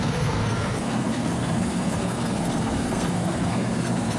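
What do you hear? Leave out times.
Bizon combine harvester's diesel engine and threshing machinery running steadily under load while harvesting wheat.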